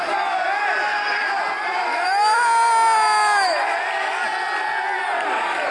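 Audience shouting and cheering for bodybuilders posing on stage, many voices overlapping, with one long drawn-out shout about two and a half seconds in that rises and then falls away.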